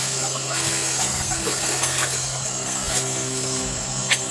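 Steady high-pitched drone of insects in the woods, with one sharp click about four seconds in.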